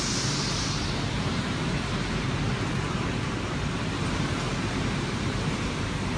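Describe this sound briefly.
Heavy rain pouring down, a steady dense hiss of drops on a swimming pool and wet paving.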